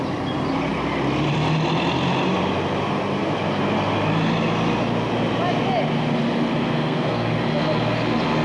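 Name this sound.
street traffic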